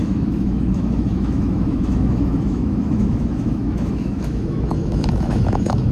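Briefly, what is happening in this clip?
Eurotunnel Shuttle train running through the Channel Tunnel, heard from inside a car-carrying wagon: a steady low rumble of the wheels and wagon, climbing the gradient toward the UK end.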